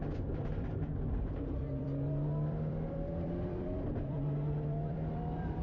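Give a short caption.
Mitsubishi Lancer Evolution IX rally car's turbocharged four-cylinder engine at full throttle, heard from inside the cabin over loud road noise.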